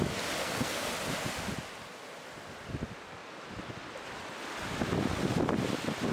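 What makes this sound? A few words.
wind and waves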